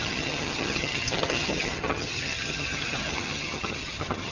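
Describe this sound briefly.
Enduro mountain bike riding down a rough dirt forest trail, heard from an action camera on the rider: wind rushing over the microphone under the tyre noise, with constant rattles and knocks from the bike over the bumps.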